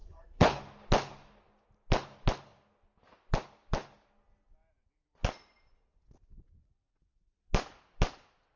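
Semi-automatic pistol firing quick pairs of shots: four pairs and one single shot, nine in all, each with a short echo.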